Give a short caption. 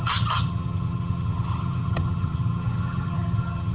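Steady low electrical hum.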